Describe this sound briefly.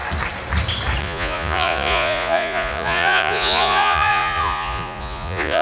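Live basketball in a sports hall: the ball bouncing on the court, with players and spectators calling out, all echoing in the large room.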